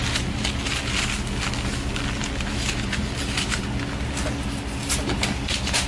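Scattered rustling, crinkling and light clicks as a cat bats and grabs at a small crumpled toy held in a hand, over a steady low hum.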